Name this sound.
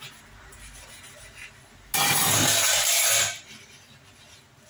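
dishes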